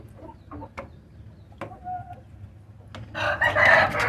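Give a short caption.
Roosters crowing and chickens clucking, several loud calls, over water splashing from a leaking pipe into a plastic bucket.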